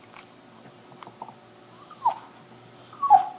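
Small dog whimpering, two short whines with the second louder near the end: it is unhappy at being kept sitting in its bath.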